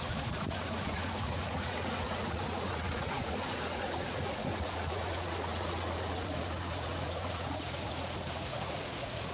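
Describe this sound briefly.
Water pumped by a solar-powered submersible tube well pouring from the discharge pipe and splashing into a concrete tank: a steady, continuous rushing splash.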